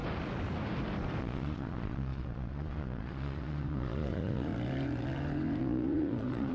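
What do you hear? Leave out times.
Several motocross bikes racing, their engines overlapping and repeatedly rising and falling in pitch as the riders accelerate, shift and back off.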